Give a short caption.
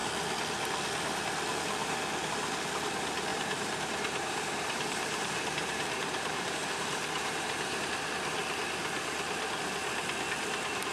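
Crawler tractor's engine running steadily, its sound slowly getting a little quieter over the stretch.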